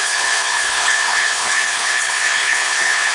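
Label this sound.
power drill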